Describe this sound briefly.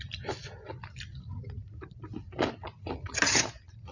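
A person chewing mouthfuls close to the microphone, with many crunching bites, while eating rice noodles in fish-innards curry with raw vegetables.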